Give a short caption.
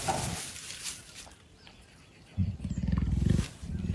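Jaguar growling.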